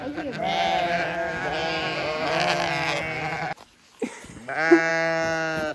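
A flock of sheep bleating, many overlapping calls as they run up. After a short lull comes one long, steady bleat, then a few sharp knocks near the end.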